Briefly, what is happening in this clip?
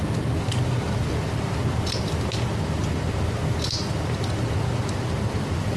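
Small spring-action thread snips cutting through strands of shiny satin ribbon.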